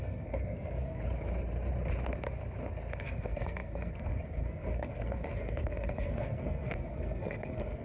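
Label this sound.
jeep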